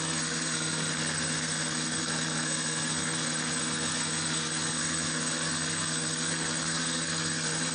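TBS Discovery quadcopter's electric motors and propellers running at a steady drone in flight, heard from its onboard camera, with a constant pitch and a wide hiss of prop wash and wind.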